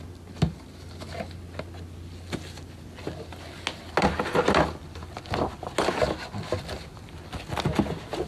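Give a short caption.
Gloved hands handling a board-game box and its packaging: scattered rustles and crinkles of plastic wrap, taps and scrapes on the plastic insert and cardboard.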